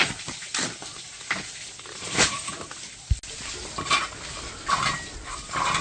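About a dozen irregular light knocks and clinks of kitchenware being handled. One sharper knock comes about halfway through, and a few ringing clinks come near the end.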